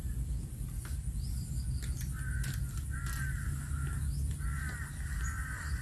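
Crows cawing faintly, a string of short harsh caws repeating every second or so.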